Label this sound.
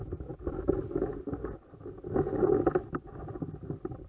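underwater camera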